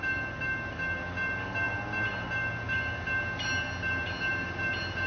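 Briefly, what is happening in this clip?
Union Pacific diesel freight locomotive approaching, its engine rumble growing louder.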